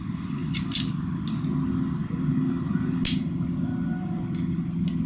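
Small steel pistol parts clicking and ticking as the frame and manual safety of a Sig Sauer P229 are handled and fitted together: a few light ticks, then one sharp metallic click about three seconds in.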